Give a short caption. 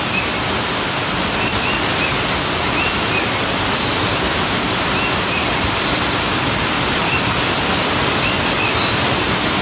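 Forest ambience.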